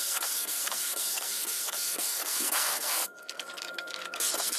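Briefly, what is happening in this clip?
Air-powered gravity-feed spray gun with a 1.8 tip laying on thick high-build 2K primer, a steady hiss of air and atomised primer.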